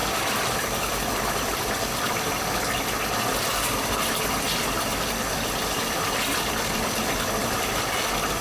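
Hilsa roe cooking in a spiced, oily masala in a pot over medium-low heat, with a steady sizzling and simmering. A few soft scrapes of a wooden spatula come through as the roe is stirred gently.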